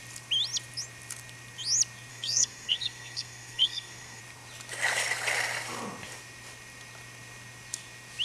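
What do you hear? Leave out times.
Newly hatched chachalaca chick peeping.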